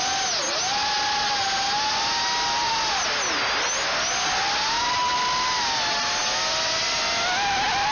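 Diatone GT R349 HD quadcopter's brushless motors and propellers whining in flight, heard from its onboard camera over a steady hiss. The whine slides down and back up in pitch as the throttle changes, with a deep dip about three seconds in.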